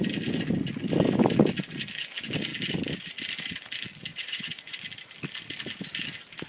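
Bicycle being ridden along an unpaved path, its tyres rolling and parts rattling with many small clicks over bumps. Under it runs a steady hiss with irregular low rumbling swells.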